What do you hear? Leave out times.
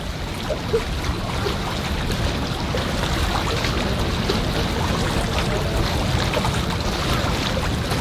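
Outdoor riverside ambience.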